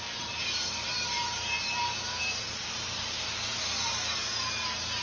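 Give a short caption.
A small motor or power tool running with a steady buzzing hum.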